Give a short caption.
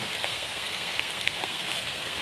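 Steady rain falling on forest foliage, an even hiss dotted with scattered small ticks.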